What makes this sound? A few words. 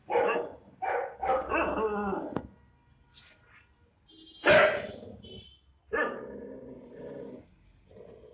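dog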